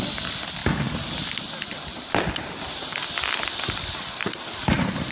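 Ground fountain firework spraying sparks with a steady hiss, punctuated by about a dozen sharp, irregular pops and crackles, the loudest about two seconds in and again near the end.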